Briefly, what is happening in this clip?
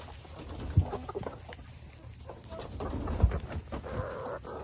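Laying hens and a rooster clucking quietly.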